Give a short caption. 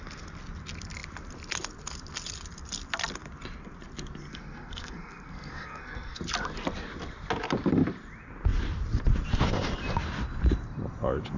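Handling noises while fishing from a plastic kayak: scattered clicks and knocks of rod, reel and tackle.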